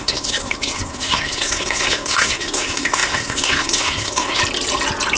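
Red wine pouring in a steady stream from a glass bottle into a pot, splashing onto the wine already in it.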